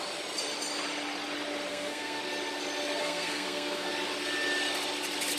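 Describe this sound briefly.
Steady machinery noise from a pit-type gas carburizing furnace installation: a motor's hum with several steady tones over a broad rushing noise.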